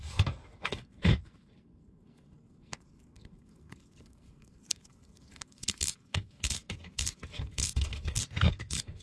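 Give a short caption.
Electric wire-stripping machine's gear motor running with a steady hum.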